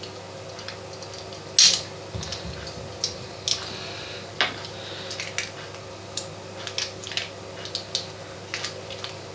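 Small clicks and taps of a disassembled Mikma 115 electric shaver's plastic parts and circuit board being handled and pulled apart, with one sharper click about two seconds in. A faint steady hum runs underneath.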